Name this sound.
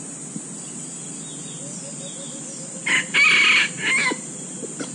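rooster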